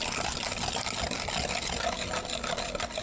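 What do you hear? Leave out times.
Wire whisk beating egg yolks and sugar in a glass bowl.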